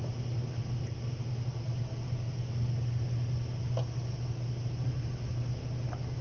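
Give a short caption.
A steady low hum, with a few faint light clicks and taps from hands working among the engine-bay wiring harness.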